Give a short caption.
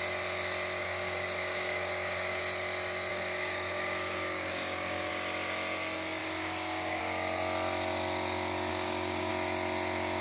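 Small electric air compressor running with a steady whine.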